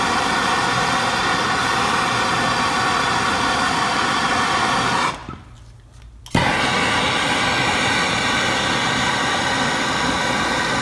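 Handheld gas torch burning with a steady hiss. It cuts out about five seconds in. After about a second of quiet, a sharp igniter click relights it and the hiss resumes.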